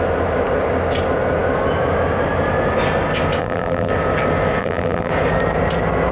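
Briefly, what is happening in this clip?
A CSX diesel switching locomotive runs with a steady low rumble as it moves slowly with a covered hopper car. Faint drawn-out squealing tones from the rolling stock slowly shift in pitch.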